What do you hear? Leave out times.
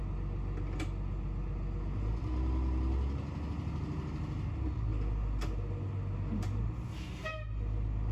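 International DT360 inline-six diesel in a school bus, revving up and easing off several times under load as the bus tries to pull out of a muddy tire rut, the drive tires spinning without moving it. A few sharp clicks and knocks come through over the engine.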